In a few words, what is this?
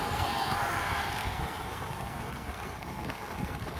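wind noise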